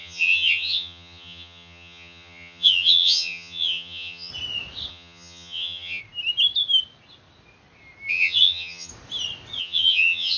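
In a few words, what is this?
bird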